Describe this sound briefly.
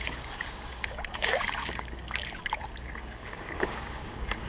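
A hooked crappie splashing and thrashing at the water's surface as it is reeled in beside a kayak.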